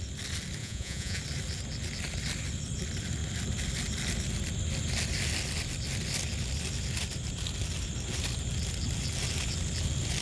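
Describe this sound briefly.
Plastic bag crinkling and rustling in the hands as salted fish is unwrapped, with many small irregular crackles. Under it runs a steady low rumble and a thin, steady high whine.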